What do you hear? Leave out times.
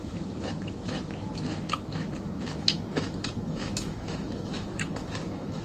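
Chewing and biting on crunchy fried potato bhujia eaten with roti: irregular crisp crunches and small clicks.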